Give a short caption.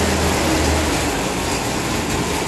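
Vintage tin-plate electric toy trains running on metal track.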